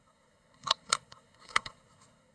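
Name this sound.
air rifle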